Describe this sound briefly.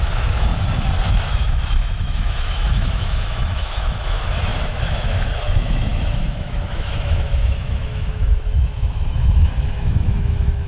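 Boeing 747 freighter's four turbofan engines at high power on its takeoff roll: a heavy, steady low rumble with whining tones that slowly fall in pitch as the jet comes closer.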